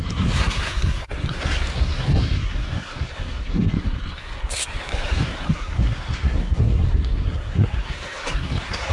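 Wind buffeting the camera's microphone: a low, gusty rumble that rises and falls unevenly, with one brief click about four and a half seconds in.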